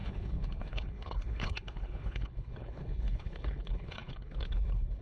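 Riding noise from a road bike on a village lane: a steady low wind rumble on the microphone, with scattered clicks and rattles from the bike.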